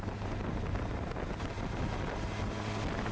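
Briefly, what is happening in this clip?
Suzuki GSX-R1000R's inline-four engine running at speed under heavy wind rush on the microphone.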